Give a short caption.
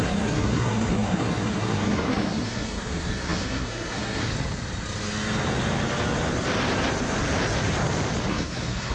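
2017 Rotax Max Senior 125 two-stroke kart engine, fitted with a restrictor, running at speed on track: its note climbs on the straights and falls away each time the driver lifts for a corner, several times over.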